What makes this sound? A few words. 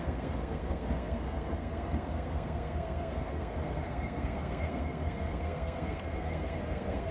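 freight train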